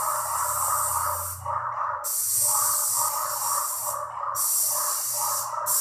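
Airless paint sprayer with a finishing tip hissing as it sprays paint, cutting out briefly three times as the trigger is let go between passes.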